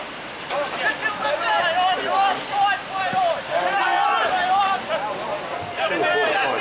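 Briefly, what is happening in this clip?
Speech: a voice talking almost continuously, its words not made out.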